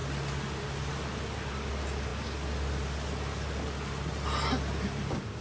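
Canal tour boat's engine running with a steady low hum under the rush of water and air. The engine note changes near the end.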